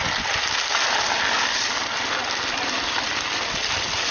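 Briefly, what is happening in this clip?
Vermicelli (semiya) mixture dough frying in hot oil, a steady sizzle.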